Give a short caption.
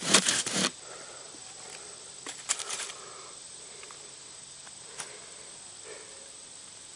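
Bow drill worked for a friction fire.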